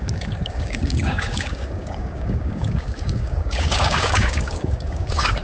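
Wind rumbling on the microphone, with water sloshing and splashing about three and a half seconds in and briefly again about a second later as fish lying in icy slush water on the ice are moved by hand.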